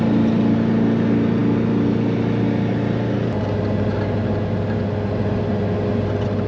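Engine of a 1983 Toyota Sunrader motorhome droning steadily at highway cruising speed, about 70 mph, heard from inside the cab over road noise. The drone shifts slightly in pitch about halfway through.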